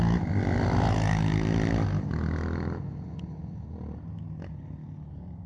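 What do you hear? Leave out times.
Sport quad-bike (ATV) engines racing on a track, revving up and dropping back again and again as the quads accelerate and brake through the corners.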